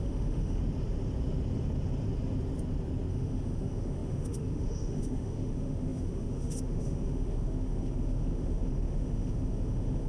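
Steady low rumble inside a car's cabin while it sits stopped in traffic with the engine idling. A few faint clicks sound, and a brief high chirp comes about halfway through.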